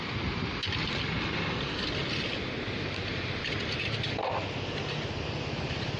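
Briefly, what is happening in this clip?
Steady outdoor background noise with a faint low hum, broken by a few scattered sharp clicks and knocks.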